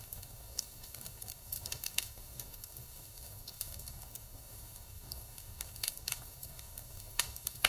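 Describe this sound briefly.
Wood logs burning in a fireplace, crackling with scattered sharp pops over a steady low rumble.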